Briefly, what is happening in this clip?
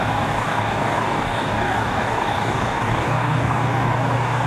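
Fire engine's diesel engine running steadily as it drives the pump feeding the charged hose lines, a deep hum with a steady higher whine on top.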